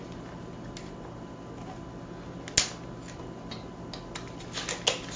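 Small clicks and taps of a plastic container being handled as chopped onions are dropped into a ceramic mixing bowl, with one sharp click about two and a half seconds in and a run of lighter clicks near the end.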